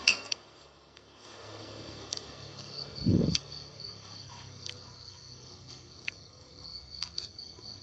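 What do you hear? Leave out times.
Metal spoon clinking and scraping on a ceramic plate while eating rice.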